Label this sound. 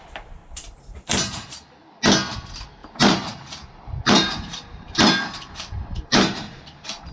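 rifle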